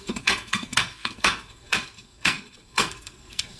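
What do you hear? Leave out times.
Hammer blows on a steel bar driven down into a catalytic converter, breaking up its clogged, failed core.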